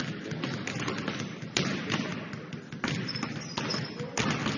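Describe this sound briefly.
Several basketballs being dribbled on a hardwood gym floor.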